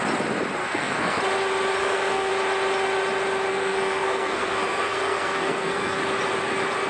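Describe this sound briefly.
Self-propelled sugar beet harvester running while lifting beet, a steady loud machine drone with a held whining tone.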